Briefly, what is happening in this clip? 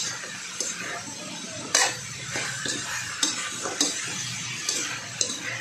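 Spatula scraping and clinking against a metal wok as vegetables are stir-fried, over a steady sizzle. The taps come irregularly.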